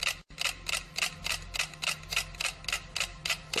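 About ten wind-up pendulum metronomes ticking on a shared swinging platform, a fast, even train of sharp clicks about five a second. The metronomes are mostly in step, pulling each other into sync, close to resonance.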